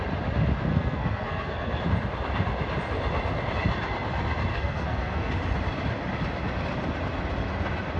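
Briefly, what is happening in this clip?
Freight train of covered hopper cars and autorack cars rolling past.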